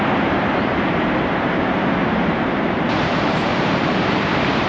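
Horseshoe Falls at Niagara: the steady, unbroken rush of a huge volume of falling water, with its hiss growing brighter about three seconds in.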